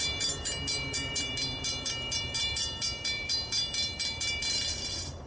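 Mechanical railroad crossing bell ringing with rapid, even strokes, about four a second, each leaving a ringing metallic tone. It stops about five seconds in as the crossing gates reach upright.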